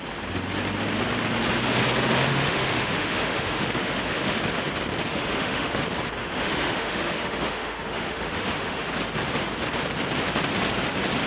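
A car driving along a road: steady road and wind noise, with a low, steady engine note that stands out for a couple of seconds after the level rises about half a second in.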